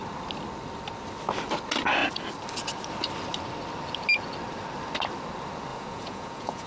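Scattered small clicks and taps from soldering work on a circuit board, with one louder clatter about one and a half seconds in and a short chirp about halfway through, over a faint steady whine.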